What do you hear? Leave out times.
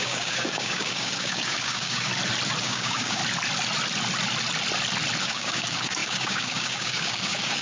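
Koi pond fountain running: a steady trickle and splash of water falling into the pond. A few brief clicks stand out at scattered moments.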